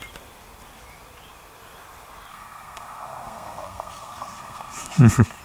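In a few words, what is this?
ambience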